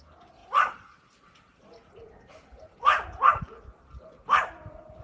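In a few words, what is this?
dog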